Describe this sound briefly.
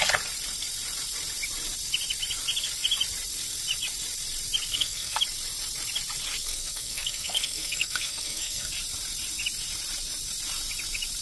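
A duckling peeping over and over in short high chirps, with a thin stream of tap water running into shallow sink water and a few louder splashes as a hand washes the bird.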